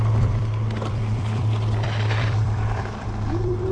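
An electric bike ridden along a dirt trail: tyres rolling over dirt and wind on the microphone, over a steady low hum. A short whine rises in pitch near the end.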